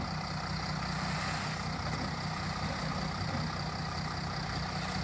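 Jeep Grand Cherokee CRD's V6 common-rail turbo-diesel engine running steadily at low revs, near idle, as the vehicle crawls slowly over a rock ledge.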